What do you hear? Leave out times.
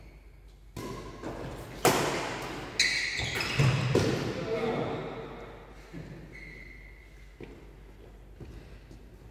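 A badminton rally in a large hall: sharp racket strikes on the shuttlecock and thuds of footfalls on the wooden court, coming in quick runs with short gaps between. The strikes echo in the hall.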